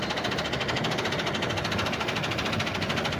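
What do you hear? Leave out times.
An engine running steadily with a knocking rattle.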